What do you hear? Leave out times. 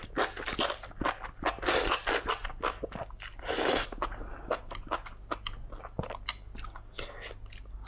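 Spicy enoki mushrooms in chili-oil broth being eaten close to a clip-on microphone: repeated bouts of slurping and wet chewing, with a few short lulls.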